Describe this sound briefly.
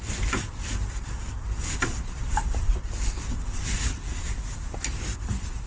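A tightly pushed-on rubber heater hose being twisted and worked at by hand: irregular rubbing and scraping, with a few sharp clicks from the clip and fittings.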